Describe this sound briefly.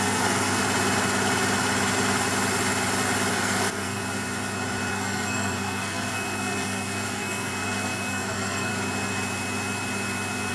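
Sandblasting cabinet in use: a steady hiss of blast air and abrasive from the gun, with the air compressor's motor running as a steady hum underneath, as rust is stripped from a blower housing.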